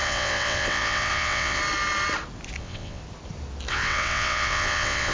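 MTB MP10 stall-motor point motor whining faintly as it drives the Peco point's blades across. It runs, stops about two seconds in, then starts again a second and a half later, its pitch rising briefly at the start, throwing the point back the other way.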